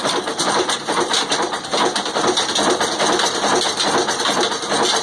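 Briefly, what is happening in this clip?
Old single-cylinder horizontal diesel engine of the Ruston Hornsby 'desi' type, with heavy flywheels, running steadily with a rapid, even knocking beat.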